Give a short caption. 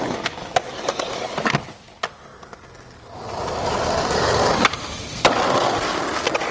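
Skateboard wheels rolling over rough street pavement in a steady grinding rush, broken by sharp clacks of the board hitting the ground several times.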